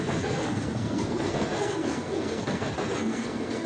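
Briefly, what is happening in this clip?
Loaded coal hopper cars of a freight train rolling past at speed, steel wheels clattering over the rail joints in a steady, unbroken run, with wind buffeting the microphone.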